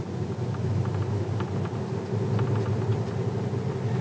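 Steady low road and tyre rumble inside the cabin of a Tesla Model 3 driving at low speed, with a few faint ticks.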